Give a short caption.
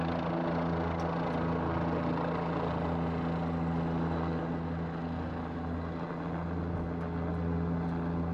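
Firefighting helicopter carrying a water bucket on a long line, flying low overhead with a steady rotor and turbine drone.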